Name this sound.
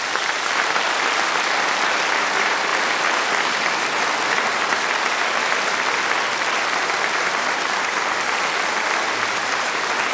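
applause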